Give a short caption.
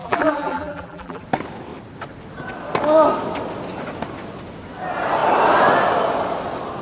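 Tennis rally.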